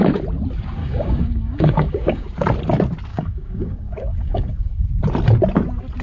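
Small waves lapping and slapping irregularly against a small boat's hull, over a steady low rumble.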